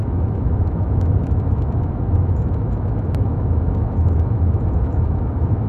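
Steady low rumble of a car driving along at road speed, tyre and engine noise heard from inside the cabin.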